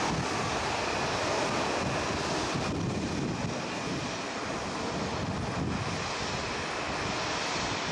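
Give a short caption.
Japan Airlines Boeing 767's twin jet engines at takeoff power, a steady loud rush through the takeoff roll and climb-out, with wind buffeting the microphone.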